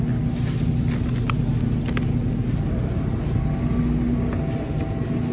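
Steady low rumble of store background noise, with a faint hum and a few faint clicks.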